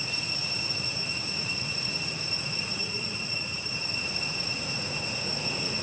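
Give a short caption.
Steady, unbroken high-pitched insect drone, crickets or cicadas, over a low steady rumble.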